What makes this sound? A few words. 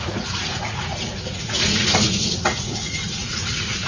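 water tap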